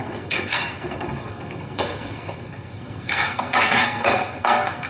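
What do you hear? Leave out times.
Steel ladle clinking and scraping against a steel kadai and a small steel bowl as curry is served: a run of uneven clinks, some ringing briefly.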